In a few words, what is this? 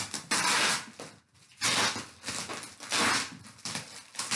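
packing tape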